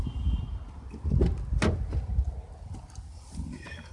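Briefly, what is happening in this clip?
Doors of a 2018 Toyota Camry being opened and shut: a few clunks and thuds.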